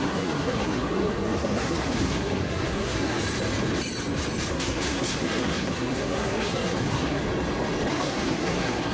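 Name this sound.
freight train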